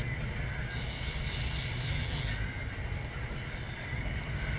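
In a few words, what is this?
boat engine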